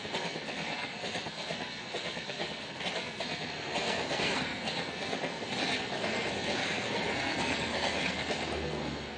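Indian Railways LHB passenger coaches running past at speed, their wheels clattering over the rail joints in a steady run of clicks. The rumble grows louder about halfway through and drops off just before the end.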